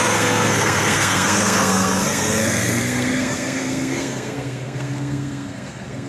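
Modified Mahindra off-road jeep's engine running hard under load, its pitch wavering as it strains to tow a truck, with tyres spinning in loose dirt. The engine noise eases somewhat near the end.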